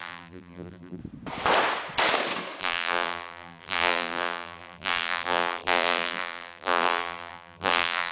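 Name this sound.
rifle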